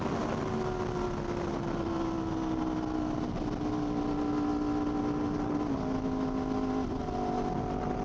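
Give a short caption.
Motorcycle with an SC Project exhaust running under way, recorded close to the exhaust. The engine holds a steady note.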